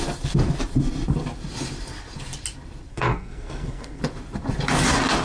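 Handling of an opened cardboard shipping box: a few light taps and clicks, a sharp knock a little after three seconds in, then paper and cardboard rustling near the end as contents are pulled out.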